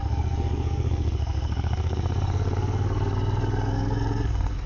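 Royal Enfield motorcycle engine running steadily at low road speed. The engine note drops away about four and a half seconds in as the throttle is closed and the bike slows toward idle.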